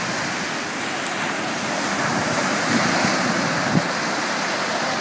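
Surf breaking and washing up on a sandy beach, a steady rush that swells a little about three seconds in, with wind buffeting the microphone. A brief low thump about four seconds in.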